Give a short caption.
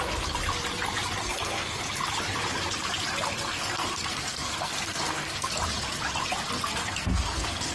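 Water splashing and trickling steadily into a garden koi pond from a waterfall spout. A few low thumps come through.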